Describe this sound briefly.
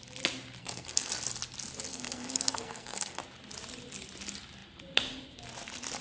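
Thin plastic protective wrap being crinkled and peeled off a power bank by hand.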